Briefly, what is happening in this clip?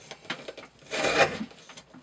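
A Chris Reeve Sebenza 21 knife with an S35VN blade and factory 40° V-edge slicing through a 20 mm rope, one cut after another.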